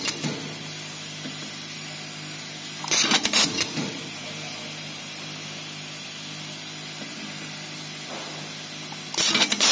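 Semi-automatic nylon cable tie machine cycling three times, each cycle a quick burst of mechanical clicks as it feeds, tightens and cuts a cable tie around a motor stator's coil windings: once at the start, once about three seconds in, and once near the end. A steady machine hum runs underneath.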